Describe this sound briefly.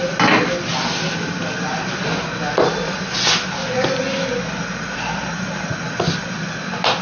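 A rolling pin knocking and tapping against the board while puran poli dough is rolled out.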